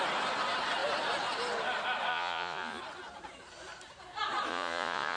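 Studio audience laughing: a long, loud wave of laughter that dies down a little before 3.5 seconds in, then a fresh burst of laughter about 4.2 seconds in.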